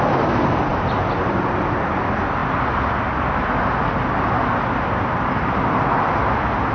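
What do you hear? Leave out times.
Steady outdoor background noise with no distinct events.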